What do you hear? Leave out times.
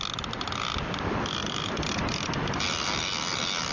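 Fishing reel being cranked in steadily, its gears giving a fast, continuous clicking.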